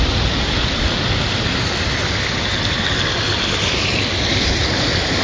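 Steady, faint rushing hiss of a pond fountain splashing, with a low wind rumble underneath.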